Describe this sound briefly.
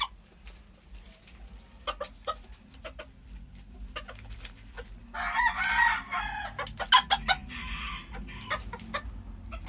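Bantam roosters crowing.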